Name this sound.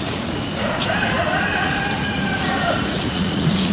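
rooster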